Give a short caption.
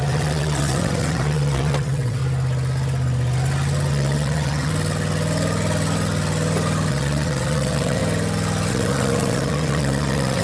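Jeep Grand Cherokee's 4.7-litre V8 running under load, heard from inside the stripped cab.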